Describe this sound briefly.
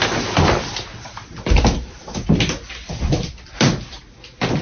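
Shower curtain being pulled aside along its rod: fabric rustling and rings sliding, with a few sharp clicks.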